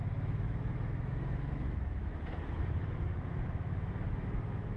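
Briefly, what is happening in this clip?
Motorcycle engine accelerating.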